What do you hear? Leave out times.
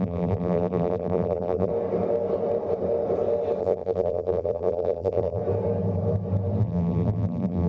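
Live rock duo playing a loud, droning instrumental passage with drums.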